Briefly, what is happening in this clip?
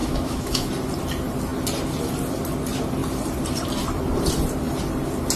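People eating: scattered small clicks and wet smacks of chewing and handling food, over a steady low hum.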